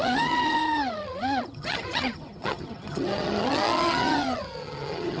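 Mini quadcopter's Emax RS2205 2300kv brushless motors spinning 5-inch 3D props, a buzzing whine whose pitch swoops steeply up and down with the throttle. There is a deep dip about one and a half seconds in, a cluster of quick swoops just after, and a long low dip near the end.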